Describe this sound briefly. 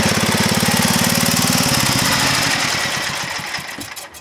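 Sears ST/16 garden tractor engine running steadily.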